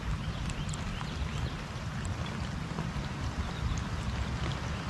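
Light rain falling on the lake and the kayak, heard faintly as scattered individual drop ticks over a low, steady rumble.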